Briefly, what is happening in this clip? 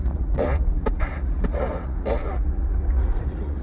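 Interior sound of a car being driven.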